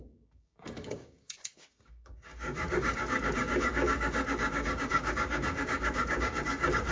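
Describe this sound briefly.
Leatherman multitool's small folding saw blade cutting a wooden rod clamped in a vise.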